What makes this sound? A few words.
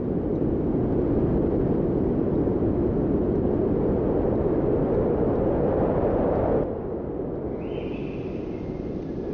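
ambience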